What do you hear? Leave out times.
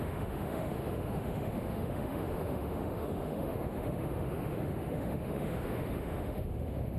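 Loud, steady wind rushing over the microphone of a pole-mounted camera during tandem paragliding flight, a dense deep rush with no break.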